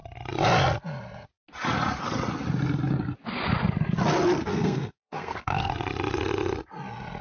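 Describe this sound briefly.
Jaguar roaring, call after call, as a string of separate recordings spliced together with abrupt cuts and a few brief gaps of silence between them.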